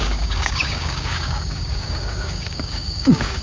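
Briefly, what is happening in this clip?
Monkeys calling.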